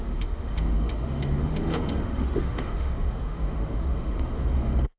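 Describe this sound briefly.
Car engine and tyre rumble heard from inside the cabin as the car turns right and pulls away, the engine rising as it accelerates.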